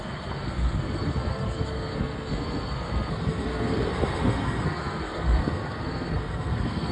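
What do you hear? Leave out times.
Heavy rescue fire truck's diesel engine idling.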